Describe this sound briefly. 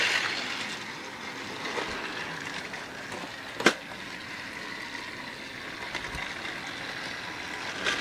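Battery-powered TrackMaster toy engine James running along plastic track, a steady motor whir with track rattle.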